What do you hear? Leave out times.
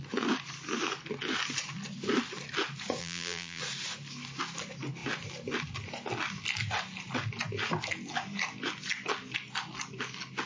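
Close-miked chewing of crispy deep-fried pork intestine (chicharon bulaklak): a dense, irregular run of crunches and small crackles with wet mouth sounds.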